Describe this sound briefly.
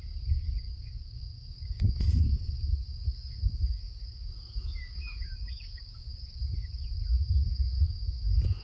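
A steady, high-pitched chorus of insects chirping at dusk.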